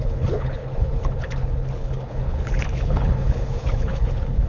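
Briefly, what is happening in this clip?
Tugboat diesel engine droning steadily as it pushes a barge.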